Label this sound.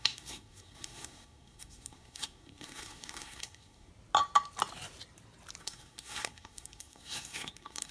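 slime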